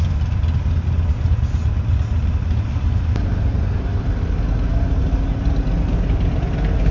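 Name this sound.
motorcycle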